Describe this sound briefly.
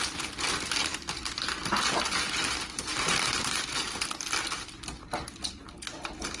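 Crinkly foil packaging being handled and pulled open by hand: irregular crackling and rustling that comes in bursts, with a few short lulls.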